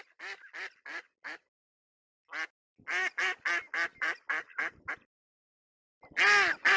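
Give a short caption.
Waterfowl quacking.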